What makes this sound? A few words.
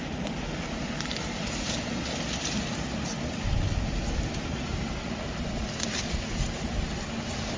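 wind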